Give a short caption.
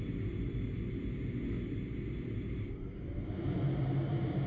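Doosan Puma 2600SY II CNC lathe running, its spindle turning an aluminium part while a turret tool cuts it, with a steady machine whine.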